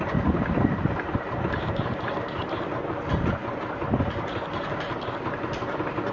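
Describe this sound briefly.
Antique New Huber traction engine running steadily, turning a sawmill through a long flat drive belt, with a clatter of rapid clicks from the belt and mill machinery.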